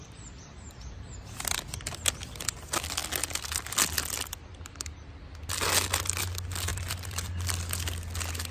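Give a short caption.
Thin plastic food wrapper crinkling and tearing as a bun is handled and unwrapped, in several bursts of rustling.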